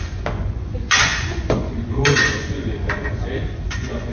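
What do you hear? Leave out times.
Fencing blades striking each other in a parry-and-riposte drill.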